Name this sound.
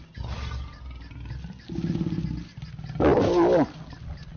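lion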